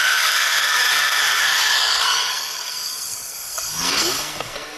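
Electric RC airplane motor and propeller running at high throttle with a loud, high, slightly wavering whine, which dies away about two and a half seconds in.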